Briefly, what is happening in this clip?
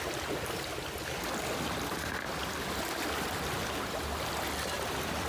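Steady rushing of flowing water, swelling and easing softly, with a few faint clicks.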